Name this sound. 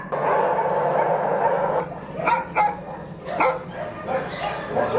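dog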